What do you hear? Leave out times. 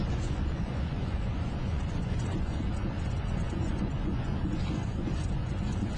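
Vehicle driving up a dirt road, heard from inside the cab: a steady low rumble of engine and tyres on the unpaved surface.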